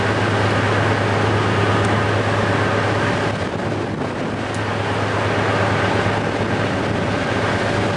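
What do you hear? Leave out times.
A fishing trawler's engine running with a steady low drone, under wind and water noise.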